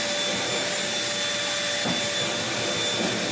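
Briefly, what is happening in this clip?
A small, inexpensive bagless upright vacuum cleaner running steadily, its motor giving a constant whine over the rush of air.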